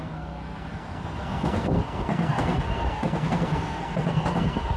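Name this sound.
train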